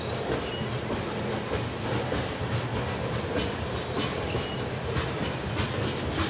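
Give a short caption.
A freight train of tank cars rolling past with a steady rumble of steel wheels on rail.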